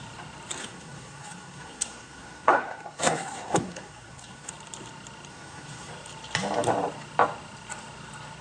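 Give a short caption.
Hand assembly on a wooden workbench: irregular clicks, clatters and short scrapes of a screwdriver, screws and small parts being handled while wheel gearmotors are fitted to a plastic robot base, over a steady faint hum.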